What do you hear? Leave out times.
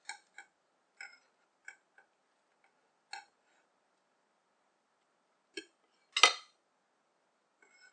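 Knife cutting fried kimchi pancake on a wooden chopping board and moving pieces to a ceramic dish: a dozen scattered sharp clicks and knocks.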